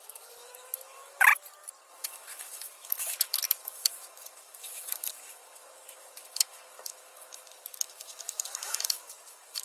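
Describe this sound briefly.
Irregular small metallic clicks and clinks of a socket and 10 mm bolts being worked by hand, as the bolts of a PCV breather box are started and tightened against the engine block.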